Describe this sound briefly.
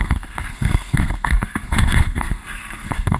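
Skis swishing and hissing through deep powder snow, swelling and fading with each turn.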